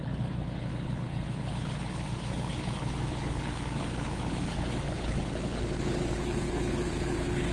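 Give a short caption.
Honda HSS928 two-stage snowblower running steadily, its single-cylinder Honda engine driving the auger and impeller through heavy, wet slush.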